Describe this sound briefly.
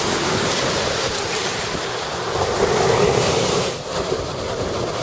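Lake Superior waves breaking and washing up a pebble beach, with strong wind buffeting the microphone. The surf swells louder a few times.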